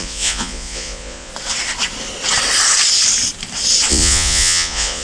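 Paper rustling and sliding as a paperback art book is opened and its pages leafed through. A dull thump of the book being handled comes about four seconds in.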